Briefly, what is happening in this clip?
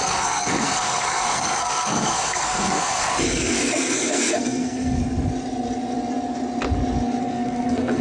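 A bandsaw starts up and runs steadily.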